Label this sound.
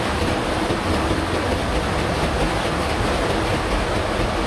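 ship engine room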